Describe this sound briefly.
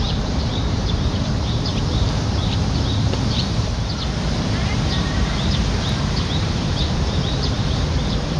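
Outdoor ambience: a steady low rumble with many small bird chirps and calls over it, and a few short trills.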